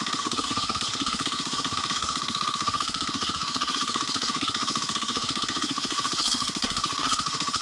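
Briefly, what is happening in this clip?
Single-cylinder four-stroke engine of a Honda CRF450R dirt bike running under way on trail, with a fast, even pulse and little change in speed.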